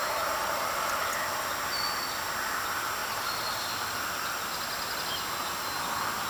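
Steady outdoor background hiss with a few faint, short high chirps scattered through it, one of them a quick run of ticks just past the middle.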